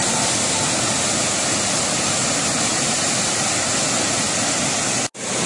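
Waterfall's water rushing steadily, cutting out for an instant about five seconds in.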